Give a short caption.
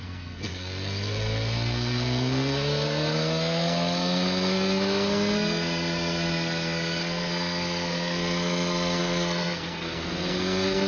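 Motorcycle engine recorded onboard while riding: a steady cruise.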